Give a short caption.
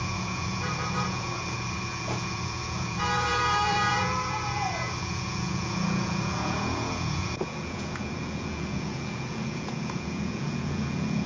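Steady mechanical hum over a low rumble.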